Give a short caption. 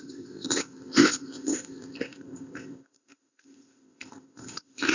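Someone chewing crunchy chips: irregular bursts of crunching.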